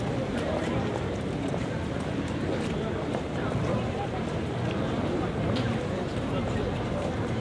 Istanbul Soundscape, Sunday 16:40 Tunel
soundscape on Sunday at 16:40 Tunel, for New Maps of Time workshop
14 February 2010, 23:01